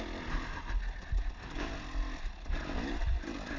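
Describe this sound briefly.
Dirt bike engine revving up and down as it rides a rough woodland trail, with knocks and clatter from the bike bouncing over the ground and a heavy low rumble of wind on the microphone.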